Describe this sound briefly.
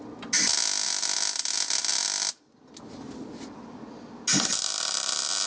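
Electric welder stitch-welding a steel bracket onto a car's bulkhead.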